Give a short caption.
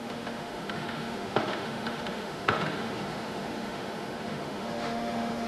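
Steady mechanical hum holding a few fixed tones, with a few short knocks.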